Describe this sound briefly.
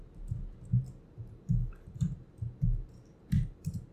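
Typing on a computer keyboard.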